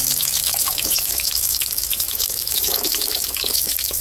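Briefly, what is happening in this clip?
Battered unripe tomatoes deep-frying in hot oil in a steel kadai.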